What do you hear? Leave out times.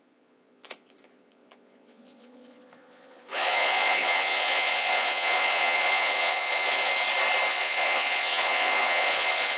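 Clicks and knocks of a plunge router's base plate and screws being handled on a workbench.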